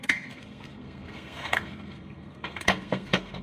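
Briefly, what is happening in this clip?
Banyan roots being cut by hand with a blade, giving a few sharp snaps and cracks.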